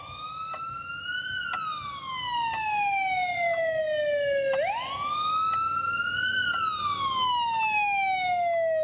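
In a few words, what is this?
siren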